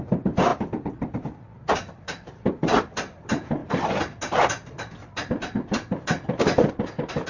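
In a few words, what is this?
bucket mixing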